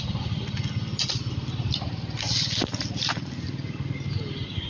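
A stranded fish flopping in the grass: rustling and a few sharp slaps, the loudest a little under three seconds in, over a steady low hum.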